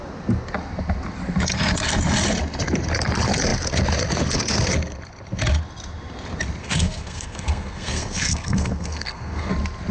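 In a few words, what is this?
branches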